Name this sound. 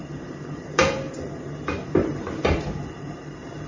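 kitchenware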